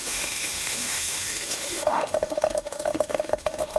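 Cooking noise: a steady sizzling hiss of food frying for about two seconds, then a quick, irregular run of strokes over a steady mid-pitched tone.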